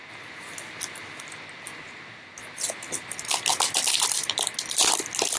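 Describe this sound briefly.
Handling of a cardboard hobby box and foil-wrapped trading card packs: scattered crinkles, taps and clicks.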